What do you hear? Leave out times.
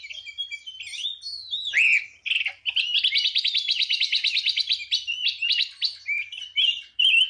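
Caged songbirds in an aviary singing without pause.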